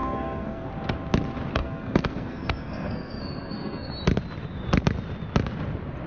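Fireworks display: aerial shells bursting in a rapid, irregular string of sharp bangs over a steady rumble. A thin whistle falls slowly in pitch from about two and a half seconds in.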